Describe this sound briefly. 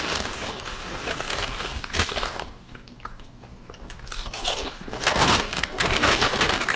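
Loud, close-up crunching and chewing of crunchy chips, bite after bite, with short lulls between mouthfuls.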